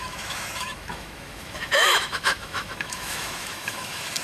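A woman crying at a bedside: sobbing breaths, with one loud wavering sob about two seconds in. A faint steady tone sounds in the background.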